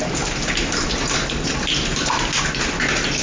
Escherange, France - Molvange schaft
Below the Molvange schaft. It's raining hard inside, we are prepairing ourselves to climb it without clothes, as it's wet.
30 October 2016, 20:00